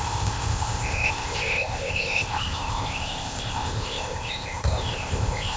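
Birds singing in short, repeated chirping phrases over a low, steady rumble of outdoor ambience.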